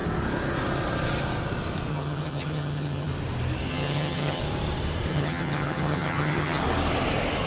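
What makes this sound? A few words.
engine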